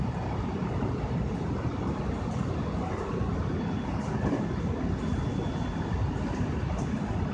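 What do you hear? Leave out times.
JR West 223-1000 series electric train running at speed, heard from just behind the driver's cab: a steady, loud rumble of wheels and traction gear.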